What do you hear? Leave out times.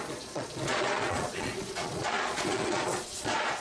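Pork chops frying in hot grease in a pan: a steady sizzle that builds gradually.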